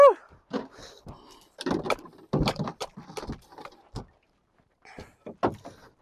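Irregular knocks and thumps of gear and bodies moving about a small outrigger fishing boat, opening with a short squeak that rises and falls in pitch.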